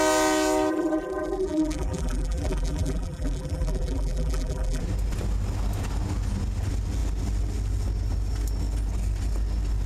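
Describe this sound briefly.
Diesel freight locomotive's multi-chime air horn blowing in long, long, short, long blasts.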